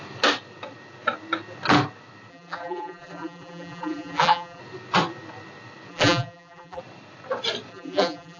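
Plastic retaining clips of a Dell Vostro 15 3568 laptop's palmrest and bottom base cover snapping loose as the two halves are pried apart by hand. About nine sharp clicks come at irregular intervals, two of them close together near the end.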